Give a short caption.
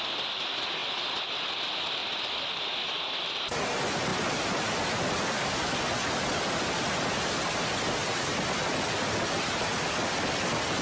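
Hailstorm: hailstones and rain pelting down in a dense, steady hiss.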